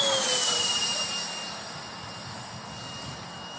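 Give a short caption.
High whine of a FlyFly Mirage 2000 electric ducted-fan model jet in flight.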